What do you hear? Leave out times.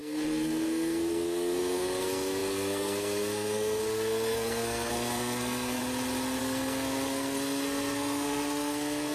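Car engine under full throttle on a chassis dyno.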